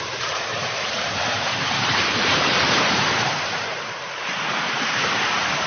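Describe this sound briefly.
Ocean surf breaking on the shore.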